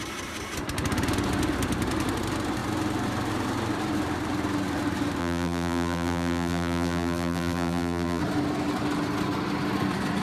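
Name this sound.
engine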